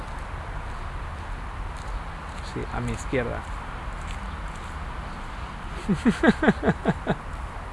Binaural Walk, 2010-07-18, Botanical Gardens, Madrid
2010-07-18, Botanical Gardens, Madrid
This soundwalk was organized in the following way: one of the participants is
picking up environmental sounds through a pair of OKM Soundman in-ear binaural
microphones, while the other participant is wearing a pair of headphones
monitoring the sound environment picked up by the former. In a sense, one
participant can direct, modify, and affect the acoustic orientation and
perception of the other one. Halfway through the exercise, they swap roles.
The place - Madrids Jardín Botánico - was chosen because it is fairly to the
general traffic noise of the city, while still offering the occasional quiet
spot.
The soundwalk was designed as an exercise in listening, specifically for the
1st World Listening Day, 2010-07-18.
WLD World Listening Day